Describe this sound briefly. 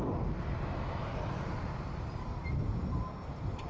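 City street traffic, motorbikes and cars passing, heard from a moving bicycle as a continuous loud rumble of engines and road noise.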